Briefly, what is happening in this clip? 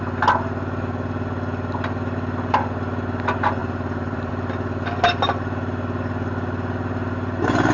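A sawmill's engine idling steadily, with about a dozen sharp wooden and metal knocks as the log is levered into place on the mill bed with a cant hook.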